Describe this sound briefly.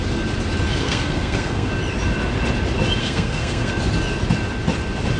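Double-stack intermodal well cars rolling past close by: a steady, heavy rumble of steel wheels on rail, with a thin, steady, high-pitched squeal from the wheels running over it.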